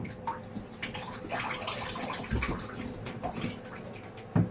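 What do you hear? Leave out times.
Water dripping and splashing in a filled bathtub as a young Java macaque climbs the rim and reaches into it, with scattered light knocks on the tub.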